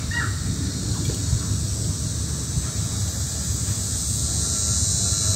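Cicadas buzzing steadily in a high, even drone that grows a little louder in the second half, with a brief bird call about half a second in and a low rumble underneath.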